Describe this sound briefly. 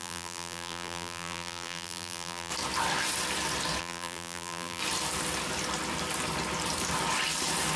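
Sliced plantain deep-frying in a pan of hot oil: a steady sizzle and bubbling that swells and eases several times.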